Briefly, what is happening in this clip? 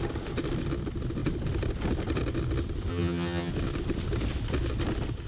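Rough rumble and rattle of a Trek Powerfly 4 electric mountain bike riding a trail, with wind buffeting the microphone.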